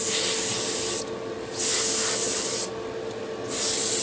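Gravity-feed airbrush spraying white paint in light mist coats, hissing and cutting out twice for about half a second as it sweeps the part. A steady hum runs underneath.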